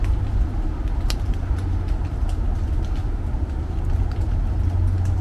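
Light rain falling on the leaves of forest trees, individual drops ticking irregularly, over a steady low rumble.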